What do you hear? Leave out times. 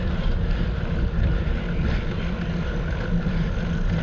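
Wind on the GoPro's microphone and tyre and road noise from a moving bicycle.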